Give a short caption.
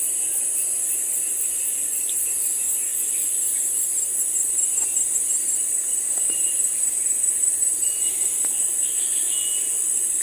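Steady, high-pitched chorus of forest insects, a fast pulsing trill that never lets up, with a few faint short chirps now and then.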